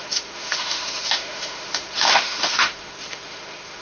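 Paper sticker sheet being handled as a sticker is peeled off its backing: a few faint, short crinkles and ticks, a brief rustle a little past two seconds and a sharp tap just after it.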